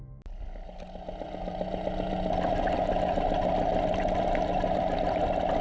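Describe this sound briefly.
Outboard motor running with its propeller spinning, heard underwater.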